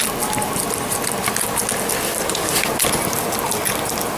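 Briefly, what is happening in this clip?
Maltese mother dog licking and chewing at her newborn puppy to clean it after the birth: a faint run of irregular wet clicks and smacks.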